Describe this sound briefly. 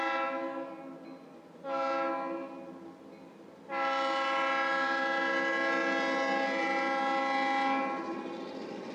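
EMD F7 diesel locomotive's air horn sounding a chord in four blasts, long, long, short, long: the standard grade-crossing signal. After the last blast a steady diesel engine noise carries on underneath.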